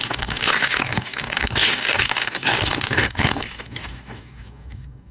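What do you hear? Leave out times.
Foil wrapper of a Magic.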